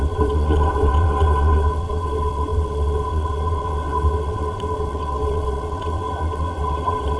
porta westfalica - train sounds
train sounds recorded with contact mic
Porta Westfalica, Germany, 28 June 2010